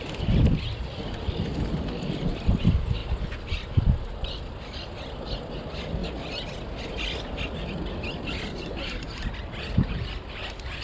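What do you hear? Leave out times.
Birds chirping repeatedly over a steady low rumble of wind and the bicycle rolling along the trail, with a few low thumps.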